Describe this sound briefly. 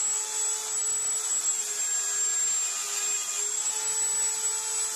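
A small high-speed rotary tool runs steadily with a high whine, grinding down the protruding wafers of a blank car lock cylinder so the original key will turn.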